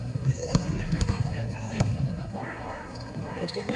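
A basketball bouncing on a hardwood gym floor as it is dribbled up the court, a few sharp, irregularly spaced bounces. Sneakers squeak briefly on the floor, and players and spectators call out in the gym.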